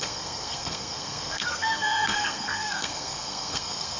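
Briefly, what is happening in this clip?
A steady chorus of insects shrilling.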